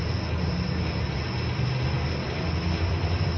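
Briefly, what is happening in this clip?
A steady low outdoor rumble, such as wind on the microphone or distant traffic, with a thin steady high hiss above it; no siren tone is heard.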